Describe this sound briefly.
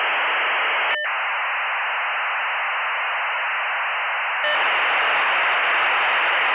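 Dial-up modem connecting.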